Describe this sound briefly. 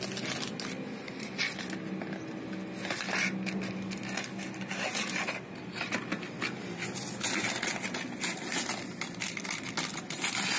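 A puppy chewing and tearing at a cardboard toothpaste carton, with irregular crackling, crinkling and ripping of the card.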